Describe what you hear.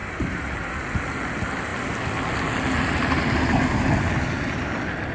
Sound effects > Vehicles
car sunny 05
car, engine, vehicle